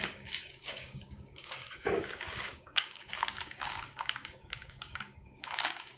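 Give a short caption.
Clear plastic wrapping crinkling and rustling in irregular bursts as mixer-grinder jars are handled and taken out of a cardboard box.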